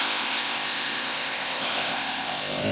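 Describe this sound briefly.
Electric jigsaw running steadily as it trims the cat-door opening in the camper door's metal skin and foam core, with a few knocks as the blade judders.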